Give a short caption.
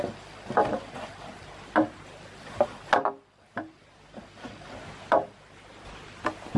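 Hollow green bamboo poles knocking and clattering against one another as they are handled and laid out on the ground: many irregular knocks, each with a short hollow ring.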